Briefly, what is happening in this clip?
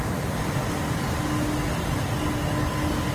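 Log flume water rushing and churning as it pours down the ride's chute into the pool, a steady noise.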